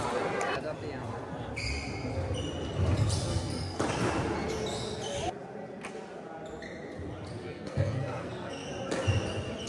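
Badminton rackets striking a shuttlecock during a doubles rally: a string of sharp hits at irregular intervals, echoing in a large indoor hall.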